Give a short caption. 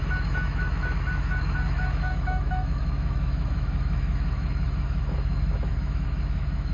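Ford F-350 pickup's engine idling steadily, heard from inside the cab.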